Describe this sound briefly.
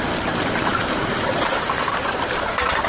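Shallow stream trickling and running steadily over rocks, with a few light metallic clicks of a spatula and tongs on a stove's grill grate.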